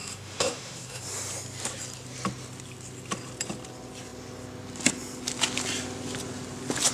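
Hand tools clinking and tapping against metal in scattered light strikes, the two loudest near the end, while a rusted steering part is worked loose, over a steady low hum.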